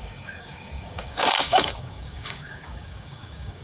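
Homemade PVC gas-powered pump-action gun: a loud, sharp clack about one and a half seconds in, followed a third of a second later by a second, quieter clack. A steady high chirring of crickets runs underneath.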